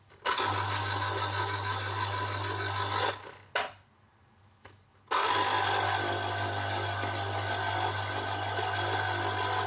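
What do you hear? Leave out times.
Electric citrus juicer's motor running as orange halves are pressed onto its spinning reamer cone: a steady hum with rubbing and squelching of the peel against the cone.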